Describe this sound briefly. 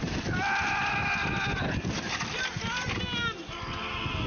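Several people shouting and calling out over one another.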